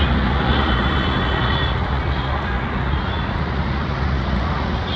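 IndiGo Airbus A320-family jet climbing away after takeoff: a steady low jet-engine rumble that slowly fades as the plane recedes.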